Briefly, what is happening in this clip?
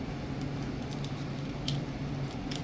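Light, scattered clicks and taps of small knife screws and parts being handled in a plastic parts box with a small screwdriver, about ten irregular ticks over a steady low hum.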